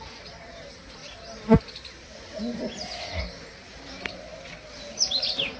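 Short bird chirps sliding down in pitch: one around the middle and a quick run of four or five near the end. A single sharp knock, the loudest sound, about one and a half seconds in.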